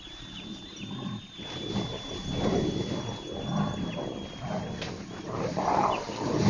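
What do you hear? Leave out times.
Jaguars growling and snarling during mating.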